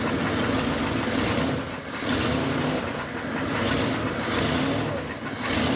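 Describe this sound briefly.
1961 Mercury Meteor's V8 engine running just after its first start on a newly installed carburetor and fuel pump. The throttle is blipped at the carburetor in about six short surges, each with a rush of intake air through the open carburetor.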